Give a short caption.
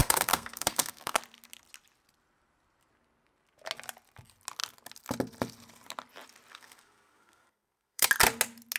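A car tyre rolling over and crushing one object after another, including plastic slime pots and Kinder Surprise eggs.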